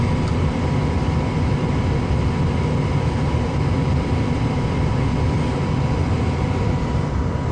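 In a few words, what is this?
inducer motor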